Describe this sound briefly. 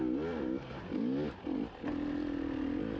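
300 cc two-stroke enduro motorcycle engine being ridden hard, revs rising and falling with the throttle, with a few brief drops where the throttle is shut.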